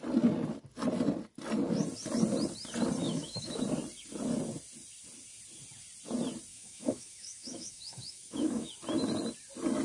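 Milk squirting by hand from a cow's teats into a steel bucket, in a steady rhythm of about two squirts a second.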